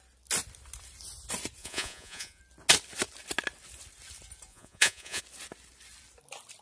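A small metal shovel digging into dry, stony soil: three sharp strikes of the blade into the ground, with gritty scraping and the clatter of pebbles between them. Near the end, water pours from a container onto the dirt.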